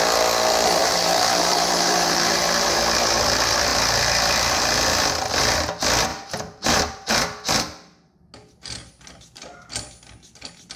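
Cordless electric ratchet running steadily as it turns the forcing bolt of a bushing press, drawing a polyurethane trailing-arm bushing into the arm. After about five and a half seconds it gives several short trigger bursts as the bushing seats, then there are only faint clicks and taps.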